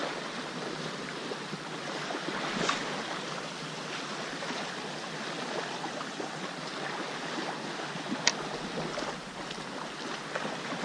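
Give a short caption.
Shallow sea water lapping and splashing close by at the shoreline, a steady wash of small splashes.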